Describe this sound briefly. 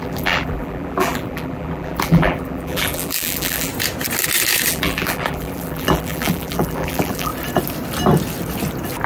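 Kitchen handling sounds: scattered taps, clinks and scrapes of a fork, an enamel bowl, an oil tin and plastic containers while shredded carrots are dressed and mixed. The sharpest clink.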